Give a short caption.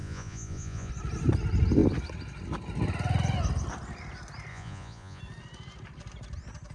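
A motorcycle engine running steadily.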